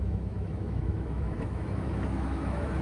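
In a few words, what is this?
train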